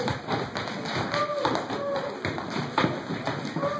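Several voices calling out in gliding, falling tones over irregular sharp taps that run through the whole stretch.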